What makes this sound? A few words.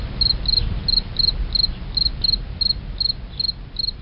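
cricket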